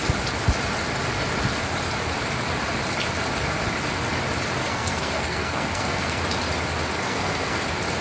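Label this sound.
rain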